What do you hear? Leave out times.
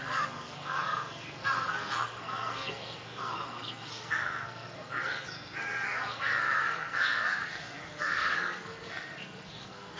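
A flock of crows cawing.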